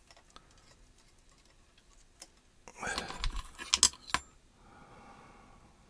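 Small plastic model kit parts and thin insulated wire being handled: light rustling and scattered clicks, with a busier spell and a couple of sharper plastic clicks about three to four seconds in.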